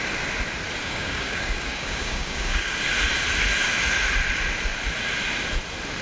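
Surf breaking and washing up a shingle beach, swelling a little about halfway through, with gusts of wind buffeting the microphone.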